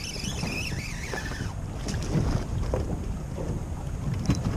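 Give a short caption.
Wind on the microphone and water around a small boat, a steady low rumble.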